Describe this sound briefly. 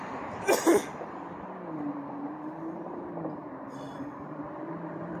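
Street traffic: steady road noise with vehicles driving past.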